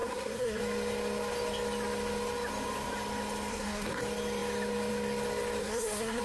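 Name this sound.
machine hum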